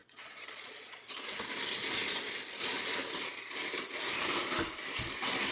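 Clear plastic bag crinkling and rustling as a football helmet wrapped in it is handled close to the microphone, with a couple of dull bumps near the end.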